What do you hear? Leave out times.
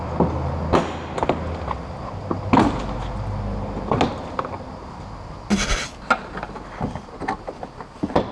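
Plastic retaining clips of a Nissan Qashqai's rear bumper cover clicking and knocking as the cover is pried loose with a screwdriver and pulled free by hand: a string of sharp clicks and snaps.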